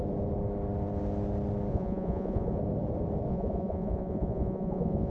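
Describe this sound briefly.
Paramotor engine and propeller running at a steady throttle, a loud constant drone, with rushing wind noise that swells several times.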